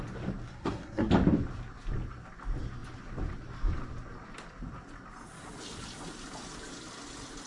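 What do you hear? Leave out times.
A few knocks and clatter of kitchen handling.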